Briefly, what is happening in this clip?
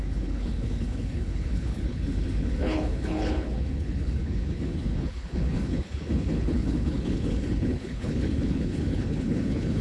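Norfolk Southern manifest freight train rolling past: a steady, loud rumble of freight cars with wheels clacking over the rail joints.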